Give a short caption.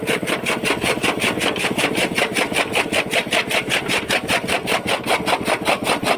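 Chaff cutter (toka) driven by a small petrol engine, running steadily while its flywheel blades chop green fodder in a fast, even beat.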